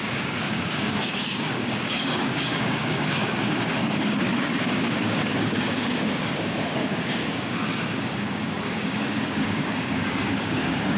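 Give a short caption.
Norfolk Southern double-stack intermodal freight cars rolling past at speed: a continuous rolling noise of steel wheels on rail that slowly grows louder.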